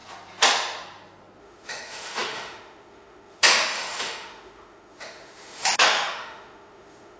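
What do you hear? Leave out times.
Kitchen knife scraping and cutting on a glass chopping board.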